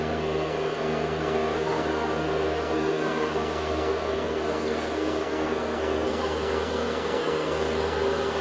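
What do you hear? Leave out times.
Riding lawn mower engine running steadily, growing slightly louder over the stretch.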